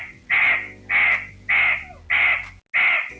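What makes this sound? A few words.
parakeet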